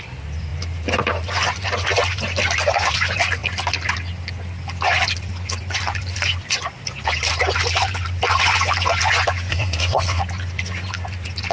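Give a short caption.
Hands splashing and sloshing in shallow muddy water while grabbing fish, in two busy spells of irregular splashes with quieter scattered splashes between them. A steady low hum runs underneath.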